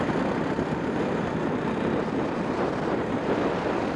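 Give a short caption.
Racing kart engine heard from onboard at speed, its note rising and falling with a few dips in loudness as the kart slows for corners.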